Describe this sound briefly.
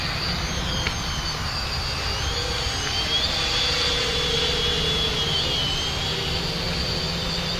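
Hobbyking Talon V1 quadcopter's motors and propellers whining in flight, the high pitch wavering up and down as the throttle changes, over a steady low rumble.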